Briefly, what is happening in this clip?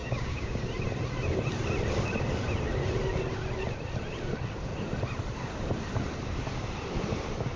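Wind buffeting the microphone over surf washing against the rocks of a jetty.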